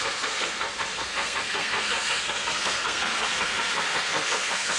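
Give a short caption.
Steam locomotive approaching with its train, its exhaust beats and hiss growing steadily louder.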